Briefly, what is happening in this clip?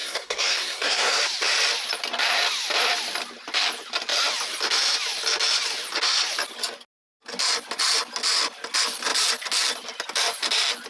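Corded electric drill with a countersink bit cutting into screw holes in aluminium window profile, the motor and cutting noise surging and easing in short repeated runs, one hole after another.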